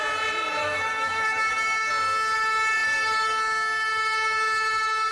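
A horn blown in one long, steady, loud note, with shouting voices faintly beneath.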